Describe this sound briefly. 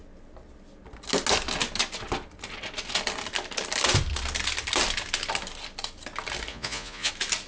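A cardboard trading-card hanger box being torn open and a cellophane-wrapped pack of cards crinkling as it is handled by gloved hands, in two long spells of crackling with scattered sharp taps and clicks between.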